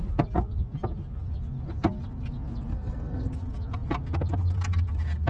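Scattered sharp clicks and knocks of a hydraulic motor mount being worked and wedged into its mounting hole in the engine bay, over a low steady hum that gets stronger about four and a half seconds in.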